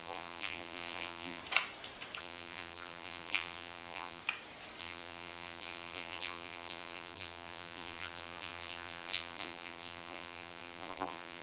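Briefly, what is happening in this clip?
Close-miked eating by hand: rice and fried fish being chewed, with frequent small wet clicks and smacks and fingers squishing rice on a plate.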